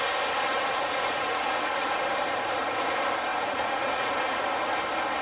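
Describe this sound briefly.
Boeing 747-400's four General Electric CF6-80C2 turbofan engines running with a steady whine of many layered tones as the jet rolls along the wet runway after landing.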